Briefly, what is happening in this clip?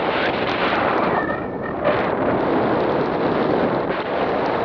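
Airflow buffeting the microphone in flight.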